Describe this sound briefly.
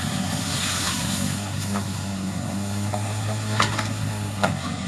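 Tractor backhoe loader's diesel engine running steadily as it digs, with a few sharp knocks.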